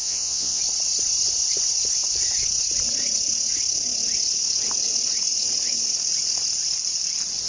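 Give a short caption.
A dense chorus of summer insects.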